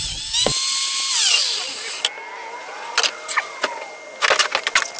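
Angle grinder with a cutoff wheel coasting down after being switched off, its whine falling in pitch and dying away about two seconds in. A few sharp clicks and knocks follow.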